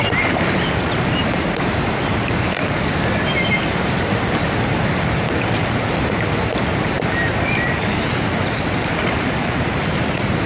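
Steady rush of flowing creek water, with a few sharp clicks, the loudest two close together past the middle, and faint short bird chirps.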